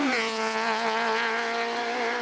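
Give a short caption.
Competition cars at full throttle on a hillclimb, engines running hard with the pitch dropping sharply at each gear change. There are two separate takes, each starting and cutting off abruptly.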